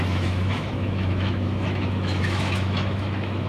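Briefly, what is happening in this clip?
Caterpillar excavator working a demolition rubble pile.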